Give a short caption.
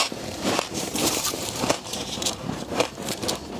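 Gloved hands scraping loose frost from the walls of a chest freezer and a person chewing mouthfuls of freezer frost.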